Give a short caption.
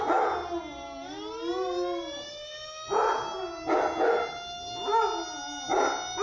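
Lab/Chow mix dog howling, with long gliding howls and many short, repeated yelping calls, along with a fire truck siren wailing.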